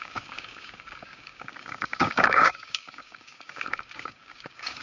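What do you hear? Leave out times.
Mountain bike riding over dirt singletrack: tyre noise on the dirt with rattles and knocks from the bike over bumps.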